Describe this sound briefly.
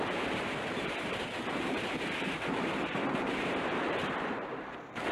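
Rifle and machine-gun fire crackling over the steady, dense noise of a bulldozer's engine and tracks.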